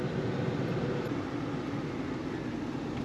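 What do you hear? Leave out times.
Car engine and road noise heard from inside the cab while driving on a paved road.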